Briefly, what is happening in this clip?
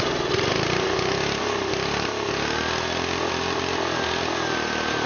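5 hp flathead Briggs & Stratton single-cylinder engine running on the go-kart.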